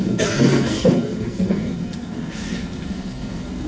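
Audience in a hall murmuring as laughter dies away, with a loud cough about half a second in and a fainter one later.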